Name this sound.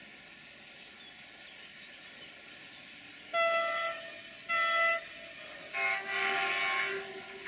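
train horn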